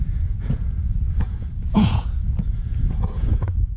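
Boots crunching and slipping on loose railroad ballast stones during a climb up a steep slope, with wind buffeting the microphone throughout. A brief vocal sound about halfway through.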